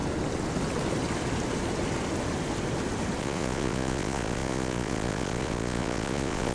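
Steady rush of turbulent water from a warm-water outflow, churning and foaming as it pours past.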